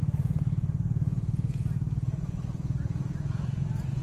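A small engine running steadily, a low even drone with no change in speed.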